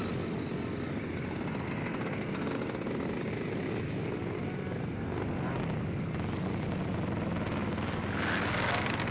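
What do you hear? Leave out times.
Motocross dirt bikes and a quad racing past close by, their engines revving up and down as they pass, over a continuous loud rumble of engines around the track.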